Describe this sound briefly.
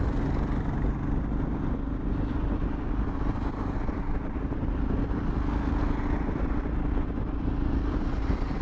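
Motorcycle engine running at a steady cruising speed, its hum held at one even pitch under a constant rush of wind and road noise.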